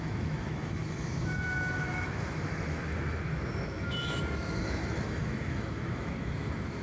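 Steady vehicle engine and road traffic noise, heard from a moving vehicle on a city street. A short beep sounds about one and a half seconds in.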